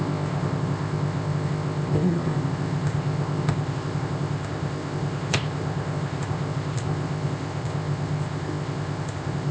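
Steady low hum under close, quiet eating sounds: a few faint mouth clicks, and a brief soft 'mm' about two seconds in.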